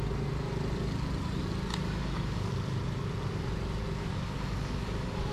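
Yamaha Aerox 155 scooter's single-cylinder engine running steadily at low road speed, with road and wind rumble on the rider's microphone.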